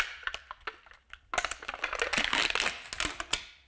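Sealed lid being peeled off a plastic cottage cheese tub: crinkling and crackling with a few sharp clicks, densest from about one and a half seconds in.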